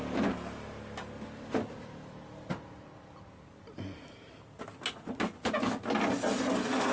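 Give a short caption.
The plastic back cover of a CRT television being worked loose and pulled off: scattered sharp clicks and knocks.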